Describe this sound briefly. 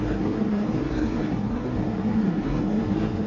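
Interior of a MAN 12.240 midibus under way: its six-cylinder diesel engine pulls through the ZF automatic gearbox over steady road and body noise.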